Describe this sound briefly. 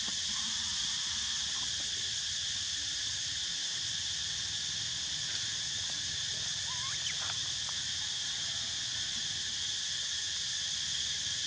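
Steady, unbroken insect chorus: a high shrill drone at an even level.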